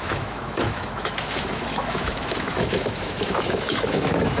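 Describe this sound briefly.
Gorilla Carts poly-tub dump cart on pneumatic tyres being pulled over rough, dry ground, its steel frame, tub and handle clicking and rattling as it rolls.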